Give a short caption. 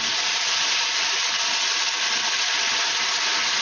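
Ground ginger-garlic-onion-cumin-chili masala paste sizzling steadily in hot oil in a kadai, a constant loud hiss.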